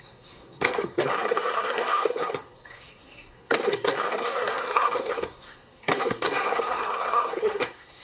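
Thermal shipping label printer feeding and printing 4x6 labels: three runs of a steady motor whine, each about two seconds long, with short pauses between them as one label after another comes out.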